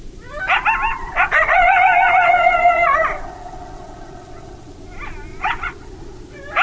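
Coyotes yipping and howling together: several overlapping, wavering calls in a burst about half a second in, a short yip halfway, then another burst near the end.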